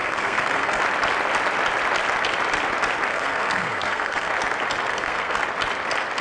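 Audience in a large hall applauding steadily, many hands clapping at once, recognising an honoured police officer who has stood up.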